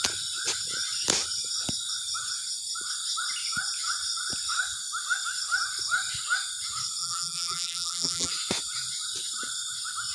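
Outdoor ambience at a waterside: an animal's short chirping calls repeat about two or three times a second over a steady high buzz. A few sharp clicks stand out now and then.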